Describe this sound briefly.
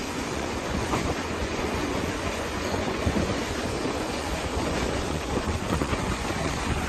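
A passenger train's carriages running along the track, heard at an open carriage window: steady rolling noise of wheels on rails, with wind buffeting the microphone.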